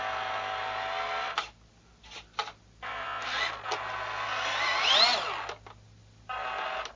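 WLtoys 14600 1/14 RC dump truck's electric drive motor and gearbox whining in three short runs as the truck drives with its raised bed holding a heavy rock. In the middle run the whine rises in pitch as it speeds up.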